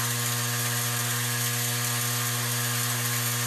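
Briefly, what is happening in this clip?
Rotary brass-case feeder running: a steady electric machine hum under the scraping and jostling of brass cartridge cases on the turning plate.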